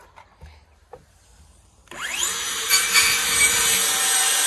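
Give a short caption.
DeWalt 60V FlexVolt cordless circular saw cutting through a wooden slab, its motor whine dipping in pitch under load and recovering.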